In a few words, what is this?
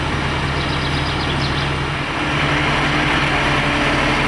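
engine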